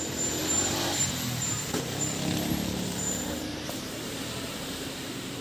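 Road traffic: a motor vehicle's engine rumbling past, loudest about two seconds in, over a steady low traffic rumble.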